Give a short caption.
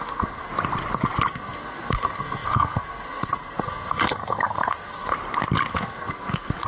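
Sea water splashing and sloshing against an action camera held at the surface, with irregular sharp splashes as small waves hit it and a steady hum running underneath.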